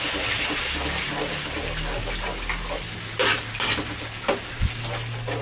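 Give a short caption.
A steel ladle stirring thick cream-of-mushroom sauce in a steel wok over the heat, with a steady low sizzle as the condensed soup melts into the butter.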